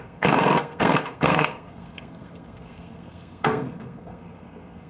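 Impact wrench tightening the nut on the front variator sheave of a 150cc go kart's belt-drive CVT, in short rapid rattling bursts: one at the start and three more within the first two seconds, then one brief burst near four seconds in.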